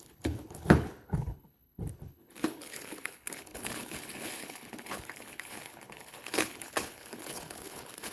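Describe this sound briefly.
Clear plastic wrapping crinkling as a wrapped popcorn bucket is handled and turned in the hands.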